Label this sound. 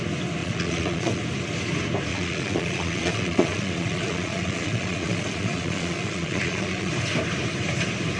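dishes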